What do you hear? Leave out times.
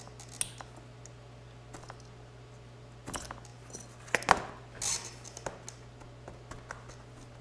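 Hands rummaging inside a plastic bucket part-filled with granular debris.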